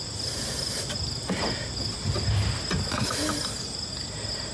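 Crickets chirping steadily in the background, with a few faint taps and clicks from hands working at a mower wheel's hub and axle.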